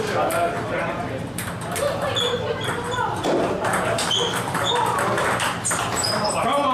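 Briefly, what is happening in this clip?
Table tennis balls clicking off paddles and bouncing on the tables in rallies, many overlapping hits from several tables at once.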